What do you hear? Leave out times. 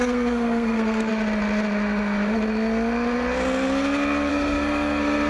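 600cc race motorcycle engine at racing speed, heard onboard with heavy wind rush.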